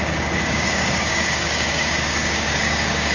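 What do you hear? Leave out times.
Large band sawmill running steadily as its blade saws through a big log: a constant low motor hum under a steady high-pitched whine and sawing noise.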